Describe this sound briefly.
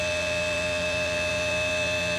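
RC tire truing machine running with a steady electric motor hum and whine, the foam tire spinning with the grooving cutter not yet cutting into it.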